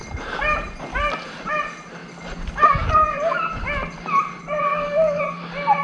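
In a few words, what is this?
dog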